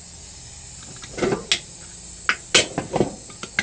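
Aluminium soda cans knocking and clinking against each other and the sink as they are handled, in a few sharp separate knocks, the loudest a little before three seconds in. A steady high hiss runs underneath.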